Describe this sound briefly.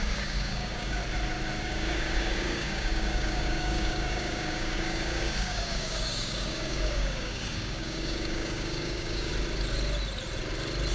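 Go-kart being driven hard around an indoor track, its motor's pitch climbing on the straights and dropping into the corners, over and over, with a steady low rumble underneath.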